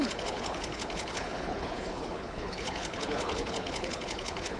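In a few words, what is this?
camera shutter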